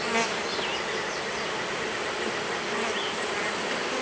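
Honey bees buzzing steadily around an open hive.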